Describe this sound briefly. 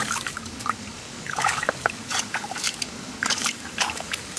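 Hands sloshing and splashing in a shallow rocky stream, feeling around and under stones, in irregular bursts of splashes over a steady trickle of running water.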